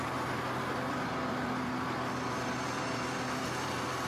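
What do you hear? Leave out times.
Cutter suction dredge machinery running under test with a loud, steady mechanical hum.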